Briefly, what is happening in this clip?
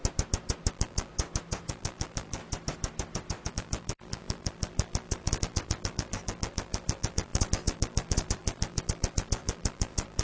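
Ussuri bat echolocation calls rendered audible.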